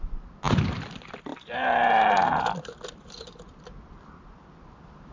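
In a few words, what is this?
gunshot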